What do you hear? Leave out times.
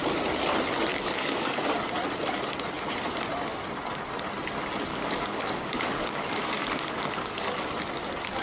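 Heavy rain pattering on an umbrella.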